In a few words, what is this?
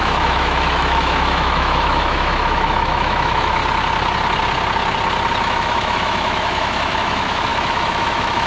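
concrete mixer truck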